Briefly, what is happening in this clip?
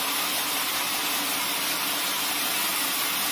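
A large band sawmill running steadily as its band blade rips a squared log lengthwise into boards, an even mechanical drone.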